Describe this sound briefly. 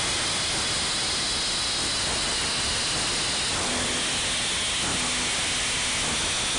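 Harsh noise wall: a loud, dense, unchanging wall of static.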